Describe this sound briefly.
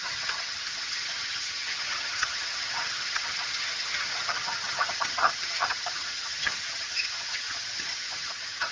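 Tennis rally on an outdoor hard court: sharp racquet-on-ball strikes and ball bounces.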